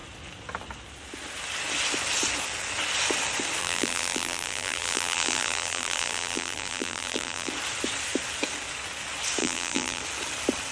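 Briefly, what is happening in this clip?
Chicken sizzling in a hot stainless steel wok.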